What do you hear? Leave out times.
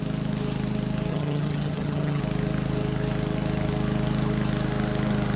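Honda self-propelled lawn mower's four-stroke engine running steadily while mulching grass, gradually growing louder as the mower comes closer.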